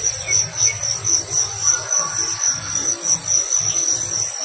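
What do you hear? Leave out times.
Roosters crowing faintly a few times over a steady high-pitched drone of insects.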